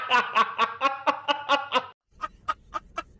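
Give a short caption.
A man laughing hysterically in rapid, rhythmic bursts.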